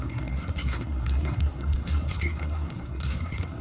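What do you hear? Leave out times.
Shih Tzu puppy eating from a ceramic bowl: many small, irregular clinks and clicks of its food and teeth against the bowl, with a steady low hum underneath.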